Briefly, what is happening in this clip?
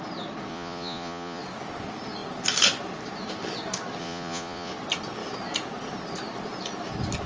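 Close-up eating sounds from someone eating by hand: quiet chewing and mouth sounds.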